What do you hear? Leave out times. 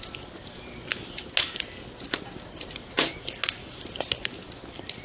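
Wood and charcoal fire crackling under a pot.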